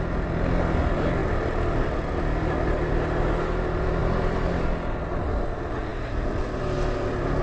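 KTM RC 200's single-cylinder engine running steadily as the motorcycle rides, with wind rush over it; the engine note drops lower about six and a half seconds in.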